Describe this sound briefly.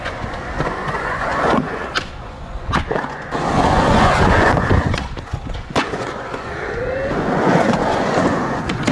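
Skateboard wheels rolling over concrete, with many sharp clacks scattered throughout as boards pop and land.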